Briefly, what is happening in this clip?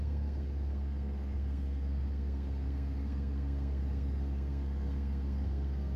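Cessna 152's four-cylinder Lycoming O-235 engine and propeller droning steadily, heard inside the cockpit on final approach.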